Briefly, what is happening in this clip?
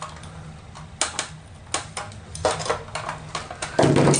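Small screwdriver blade scraping, clicking and clinking against the corroded metal battery contacts and plastic walls of a toy's battery compartment, prying the contacts out. The clicks and scrapes come irregularly.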